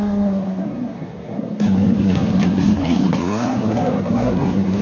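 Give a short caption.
Porsche 997 GT3 rally car's flat-six engine settling to a steady idle.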